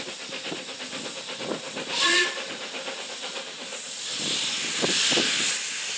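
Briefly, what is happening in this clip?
Narrow-gauge steam locomotive hissing loudly as steam escapes while it pulls past.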